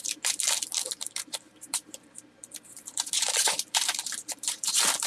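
Trading-card pack and cards being handled: quick, irregular crinkling and rustling of the wrapper and card stock, loudest about two thirds of the way in.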